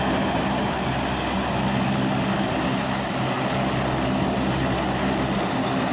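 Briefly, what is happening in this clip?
Lockheed Hercules turboprop engines running steadily with their propellers turning. The sound is an even drone.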